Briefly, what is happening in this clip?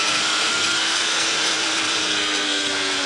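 Aprilia RSV4 Factory's V4 engine running at speed on track, heard from the rider's seat with wind noise. The engine note rises and falls slowly, with a few quick dips in pitch.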